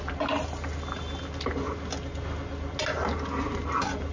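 A metal spoon stirring thick, simmering dal in a pot, with a few light knocks of the spoon against the pot, about half a second in, near the middle and around three seconds in.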